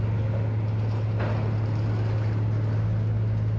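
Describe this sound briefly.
Hyster forklift's engine running with a steady low drone as it carries a stack of lumber away.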